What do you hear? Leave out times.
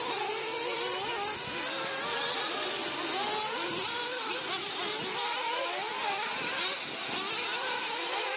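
Several 1/8-scale nitro RC truggies' small two-stroke glow engines racing at once, their high buzzing pitches rising and falling as the cars throttle up and back off around the track.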